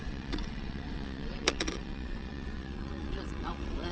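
Steady low engine drone heard inside the truck cab, with two sharp clicks a little over one and a half seconds in.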